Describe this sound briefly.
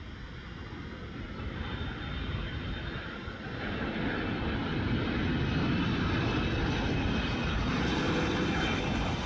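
Boeing 767 freighter's twin jet engines on final approach. The engine noise swells as the jet comes in low.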